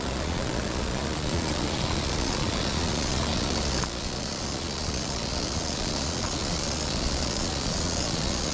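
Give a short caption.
Steady rush of water flowing in a small irrigation ditch, an even, unbroken noise.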